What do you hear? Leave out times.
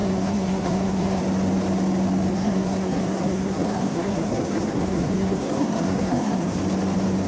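Kubota DC-60 tracked combine harvester running under load while harvesting rice: its diesel engine and threshing machinery make a steady, unchanging drone with a strong low hum.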